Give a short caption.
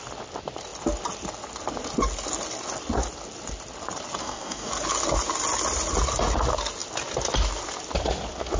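Crushed stone ballast pouring out of a small railway hopper car onto the track in several gravelly rushes.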